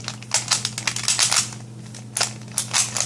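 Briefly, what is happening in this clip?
A plastic 3x3 Rubik's cube being turned fast by hand during a solve.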